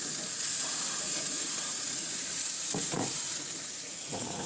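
Hamburger patties and hot dogs sizzling on a charcoal kettle grill's grate, a steady hiss, with a couple of sharp clicks about two and a half seconds in.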